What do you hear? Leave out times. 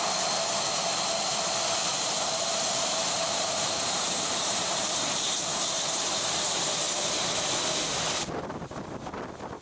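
Boeing 737's CFM56 turbofan engines whining at taxi power close by, a loud steady whine whose tones slowly waver in pitch.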